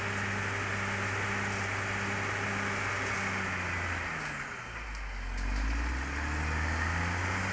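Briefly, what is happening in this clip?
Caterpillar D6R XL crawler bulldozer's diesel engine running hard as the machine pushes dirt.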